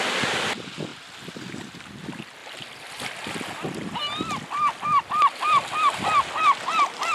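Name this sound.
waves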